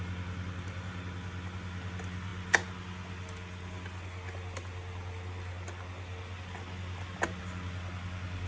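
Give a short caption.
Scattered clicks and light knocks of a circuit board and the plastic housing of a vacuum cleaner being handled as the board is fitted into place, over a steady low hum.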